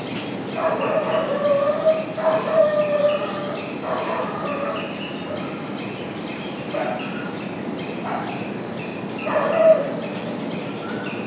Evening recording on a more quiet south part of Goa